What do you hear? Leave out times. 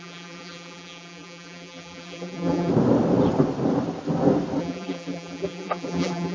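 Rain falling steadily with a soft hiss.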